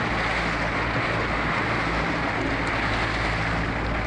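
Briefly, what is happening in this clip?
Motorboat engine running steadily, with the wash of water along the hull and wind noise on the microphone.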